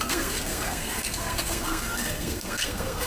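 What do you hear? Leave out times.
Metal spatulas scraping and clacking across a steel teppanyaki griddle as egg fried rice is stirred and pushed, over a steady sizzle from the hot plate.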